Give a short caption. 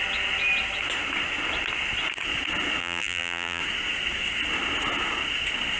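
Insects chirring outdoors: a steady, high-pitched drone, with a few sharp clicks scattered through it.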